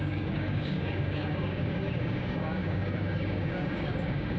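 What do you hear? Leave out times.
Airliner's engines and cabin air system heard from inside the cabin on the ground: a steady low drone with a faint high whine over it.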